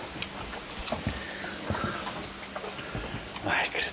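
Brown bear eating watermelon and apples: scattered wet chewing and clicking sounds, with a louder short noise near the end.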